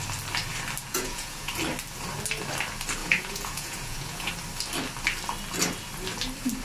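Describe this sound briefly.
Rice chips deep-frying in hot oil in a wire frying basket, a steady sizzle dotted with many short clicks and scrapes as a spatula stirs them against the wire.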